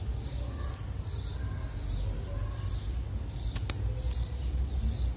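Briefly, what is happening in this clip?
Small metallic clicks and scrapes of coaxial F-connectors being pushed and screwed onto the ports of a metal 2-way TV splitter.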